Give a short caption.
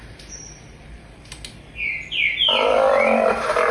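Lion roaring, apparently a recording played back from a computer: two long roars.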